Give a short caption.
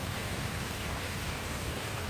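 Steady rain falling on tree leaves, an even, unbroken hiss with scattered single drops ticking through it.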